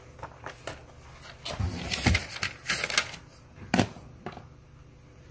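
Handling noise: a scatter of rustles, clicks and a few dull knocks as the speaker moves about with a clip-on lapel microphone on his shirt. It is busiest between one and a half and three and a half seconds in and dies away near the end.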